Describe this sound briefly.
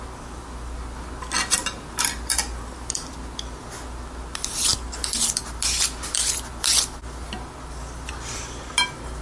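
Wooden chopsticks clicking and tapping.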